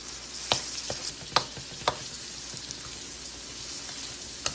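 Chopped onions and pork sizzling in oil in a hot metal pan while a spatula stirs them, with a steady hiss and a few sharp knocks of the spatula against the pan.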